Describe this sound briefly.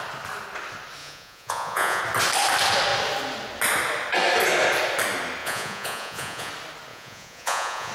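Table tennis ball clicking back and forth off the bats and the table in several rallies, with short pauses between points. Each hit echoes in a large hall.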